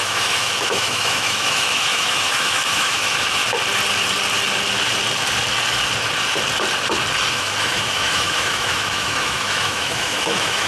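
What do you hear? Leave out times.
Buffalo meat strips sizzling steadily as they are stir-fried in hot oil.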